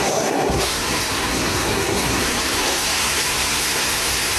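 Truck-mounted hot-water extraction (steam) carpet cleaner's 14-inch four-jet titanium wand being drawn across carpet: a steady rushing hiss of hot water and air pulled up through the wand and hose, a little louder for about the first second.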